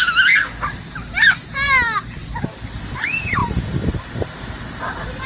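Children shrieking and squealing during a water balloon fight: a loud high-pitched shriek right at the start, then several shorter high squeals that rise and fall.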